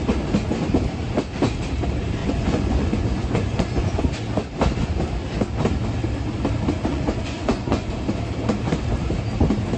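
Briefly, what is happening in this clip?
Passenger train running along the line: steady rumble with an irregular clatter of the wheels over the rail joints.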